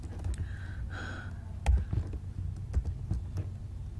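A few keystrokes on a computer keyboard: scattered faint taps and one sharp, loud key click about two seconds in.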